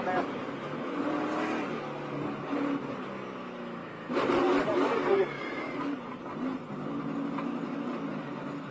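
In-car audio from a NASCAR stock car's V8 as it slides through the infield grass after a wreck: low engine note under a steady rush of noise, with a louder burst about four seconds in. The sound dies away near the end.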